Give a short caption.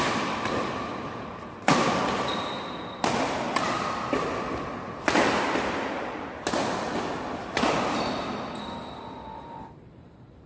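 Badminton doubles rally.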